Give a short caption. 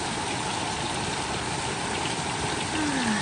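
Rain falling steadily during a thunderstorm, an even hiss with no thunderclap.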